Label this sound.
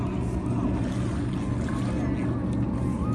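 creek and birds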